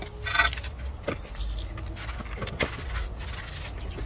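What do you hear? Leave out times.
Bristle wheel brushes scrubbing a wet, soapy alloy wheel, a scratchy swishing that comes in repeated bouts of quick back-and-forth strokes.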